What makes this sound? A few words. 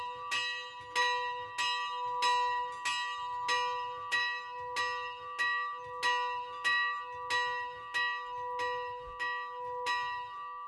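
church bell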